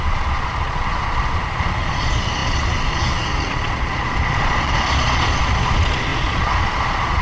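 Wind buffeting the microphone at riding speed on a fast road descent: a steady rush with a heavy, gusting low rumble.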